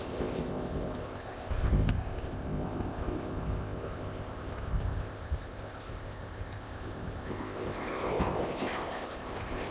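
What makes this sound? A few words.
ocean surf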